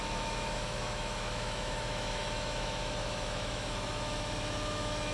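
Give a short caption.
Mobile crane's engine running steadily while it holds a sailboat hull in slings.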